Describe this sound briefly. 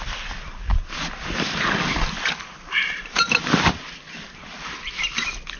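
Handling noise of a backpack being unpacked and a folding camp stool being taken out and opened: irregular rustling and knocking.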